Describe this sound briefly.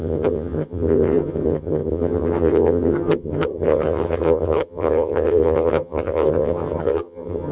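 Underwater sound: a steady, muffled rush of water with many irregular sharp clicks and crackles throughout.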